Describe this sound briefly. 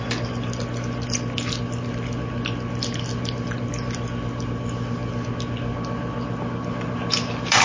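Light clicks, taps and handling sounds from kitchen food prep, coming in irregular clusters, over a steady electrical hum in the room.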